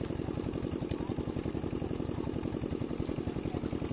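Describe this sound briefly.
A small engine running steadily at idle with a fast, even putter.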